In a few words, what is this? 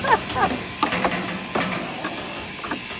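sheep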